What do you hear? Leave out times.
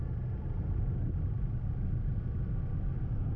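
Steady low rumble of road and wind noise from a vehicle driving along a city street, picked up by a camera riding on the vehicle.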